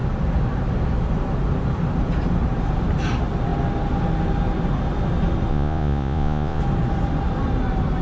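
Hanshin 5500 series electric train running, heard from behind the cab: a steady low rumble of the wheels on the rails, one short click about a third of the way through, and a faint whine that sets in about halfway and dips a little near the end.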